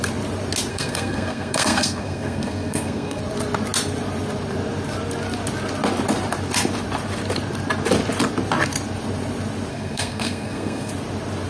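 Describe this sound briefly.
Irregular plastic clicks and knocks as the battery latches of a Samsung NP300E4X laptop are slid and the battery pack is pulled out of its bay.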